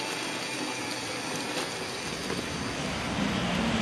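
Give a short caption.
HO-scale model trains running on track.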